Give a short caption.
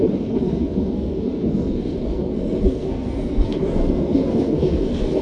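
Steady low rumble of a moving passenger train heard from inside the coach: the wheels running on the rails and the carriage body resonating, with no other sound standing out.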